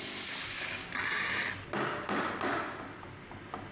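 Thermoblock steam wand of a Ferratti Ferro FCM 3012 espresso machine purging: a loud hiss of steam that is shut off about half a second in. A shorter hiss follows, then three sharp knocks as the steel milk pitcher is tapped on the counter to settle the foam.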